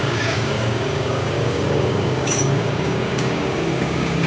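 Metal lathe running with a steady mechanical hum, with a few light metallic clicks about halfway through and near the end.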